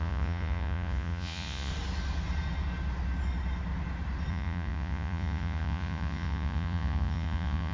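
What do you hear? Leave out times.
Union Pacific GE AC6044CW and EMD SD70M diesel-electric locomotives working under power as the double-stack train pulls away from a stop, a steady low engine rumble that grows louder as they come closer.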